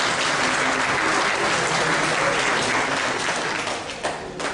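Audience applauding in a hall, steady at first and thinning out into a few scattered claps near the end.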